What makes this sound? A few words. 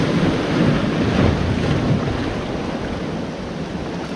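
ocean waves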